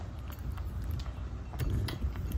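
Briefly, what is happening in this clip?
Cat eating wet food from a ceramic bowl: scattered soft licking and chewing clicks, with the bowl clinking lightly a few times.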